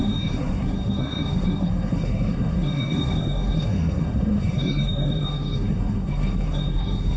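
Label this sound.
truck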